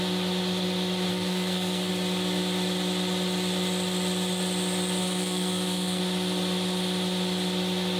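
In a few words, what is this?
drilling machine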